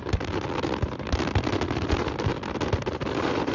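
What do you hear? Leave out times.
Fireworks display.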